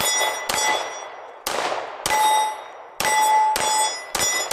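Glock 19 Gen 4 9mm pistol fired eight times in an uneven string, with a ringing clang of the steel plate targets after the shots.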